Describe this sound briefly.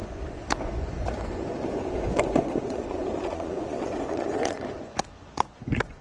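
Skateboard wheels rolling over a concrete parking deck.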